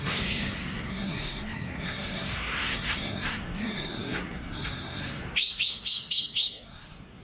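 Birds chirping: a thin high note repeats about once a second. About five and a half seconds in comes a loud, rapid run of about six sharp chirps lasting about a second.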